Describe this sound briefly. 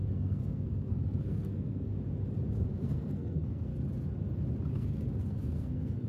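Minibus engine and road noise heard from inside the moving cabin, a steady low drone.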